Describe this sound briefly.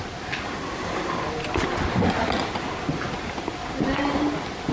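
Footsteps and scuffs on a concrete basement floor: a scatter of short, fairly quiet knocks and clicks.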